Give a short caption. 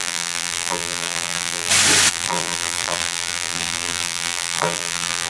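Food sizzling in a frying pan, a steady hiss with scattered clicks and scrapes of a utensil stirring it.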